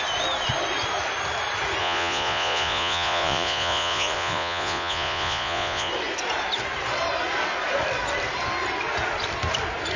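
Steady arena crowd noise during live college basketball play, with a basketball dribbling on the hardwood court. Thin, wavering high tones run over the crowd.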